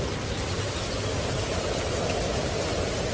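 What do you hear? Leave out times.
Steady heavy rain pouring.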